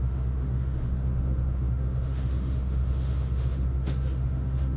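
A steady low hum runs throughout. In the second half come a few faint rustles and soft knocks as a nylon sleeping bag is picked up and handled.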